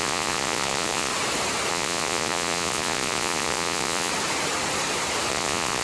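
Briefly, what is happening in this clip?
Rain-swollen stream rushing steadily, its flow raised by a day of heavy rain.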